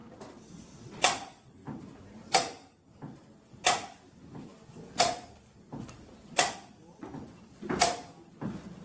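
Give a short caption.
Metal toolboxes banged as a percussion rhythm.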